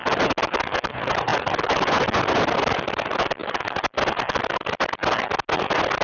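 Loud wind buffeting on a motorcycle-mounted camera's microphone at road speed, with the bike's engine running underneath. The rumble cuts out for an instant several times.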